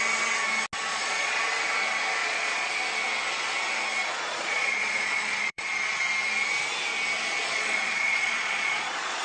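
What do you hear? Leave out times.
Electric rotary car polisher running steadily with its foam pad buffing car paint on a front fender, a constant motor whine with a low hum beneath.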